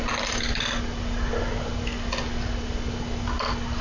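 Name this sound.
computer keyboard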